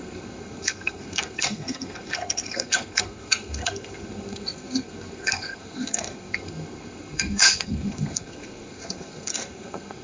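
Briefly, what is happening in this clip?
Small plastic toy-engine parts clicking and clattering as the orange plastic chassis with its wheels and axles is handled and worked apart.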